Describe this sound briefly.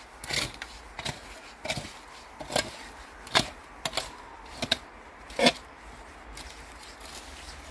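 A small metal hand trowel digging and scraping into soil.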